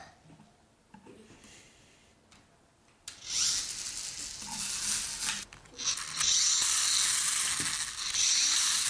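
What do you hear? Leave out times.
Coin-battle toy car's pull-cord gear mechanism ratcheting and whirring in a series of surges.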